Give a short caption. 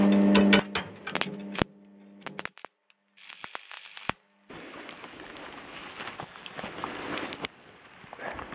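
Stick arc welding on steel: the arc crackles and sizzles over a steady hum from the welding machine.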